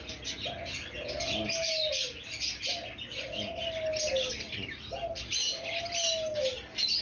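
A dove cooing over and over, each coo a drawn-out note that falls in pitch, about every one and a half seconds, over the constant high chirping of many small cage birds.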